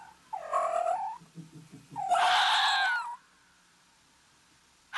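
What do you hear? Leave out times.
Red fox giving four high-pitched whining calls, each with sweeps falling in pitch.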